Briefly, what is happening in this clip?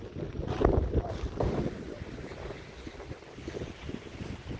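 Wind buffeting the microphone.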